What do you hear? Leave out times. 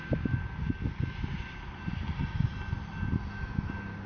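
Wind buffeting the microphone in irregular gusts over the rumble of an approaching freight train's GE diesel locomotives.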